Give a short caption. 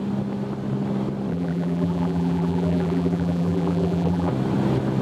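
Cessna 172R's four-cylinder Lycoming engine and propeller droning steadily, heard inside the cockpit, with air rushing past.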